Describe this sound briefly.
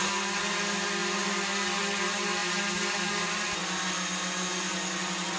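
DJI Mavic Pro quadcopter on its original propellers.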